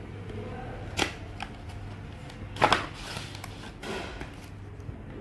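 Cardboard and paper packaging being handled: soft rustling with a few sharp clicks as a small cardboard accessory box is opened and a paper-wrapped USB-C cable is pulled out. One click comes about a second in and a louder pair about three seconds in, over a low steady hum.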